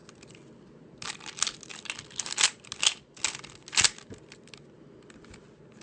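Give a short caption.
YJ Sulong 3x3 speed cube being turned fast by hand, its plastic layers clicking and clacking. A couple of single clicks come first.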